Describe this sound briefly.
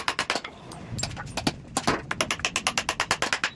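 Hammer knocking on a wooden stool frame.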